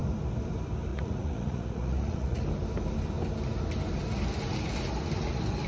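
Rooftop downblast exhaust fan starting up on its new 115-volt motor, with a rush of air coming in about two seconds in over a steady low rumble as the spinning impeller blows out loosened debris as dust.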